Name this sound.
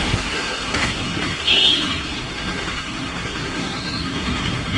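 traffic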